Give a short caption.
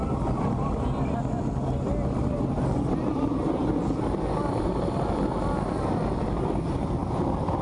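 Steady drone of a small high-wing jump plane's engine and propeller, heard from inside the cabin as it runs at power through takeoff and climb.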